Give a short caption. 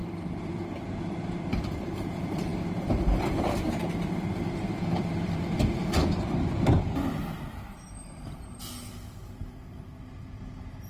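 Split rear-loader garbage truck working its packer.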